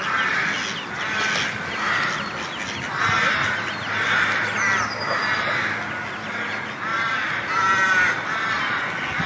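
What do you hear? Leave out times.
Mallard ducklings peeping in a busy stream of short, high, arched chirps.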